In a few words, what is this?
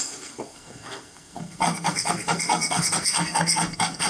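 hand scraper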